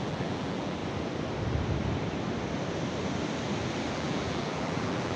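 Steady, even rush of a creek and waterfall.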